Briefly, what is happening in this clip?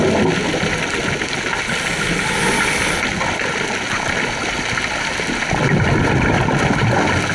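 Scuba regulator breathing heard underwater.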